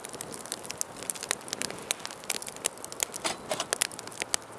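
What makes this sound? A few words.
campfire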